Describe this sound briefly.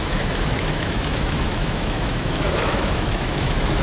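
A LEGO train running on plastic LEGO track: a steady rattling hiss of the wheels and motor with many small clicks over the rails.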